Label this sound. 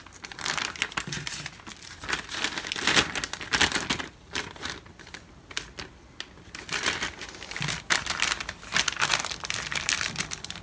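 plastic bag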